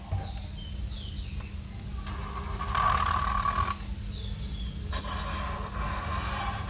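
Black whiteboard marker drawn across paper in two long strokes, a faint scratching; the first starts about two and a half seconds in and the second follows about a second after it stops.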